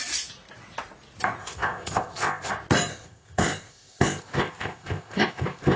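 Cleaver chopping on a wooden cutting board: a run of sharp, irregular knocks, a few a second, that stops about five and a half seconds in.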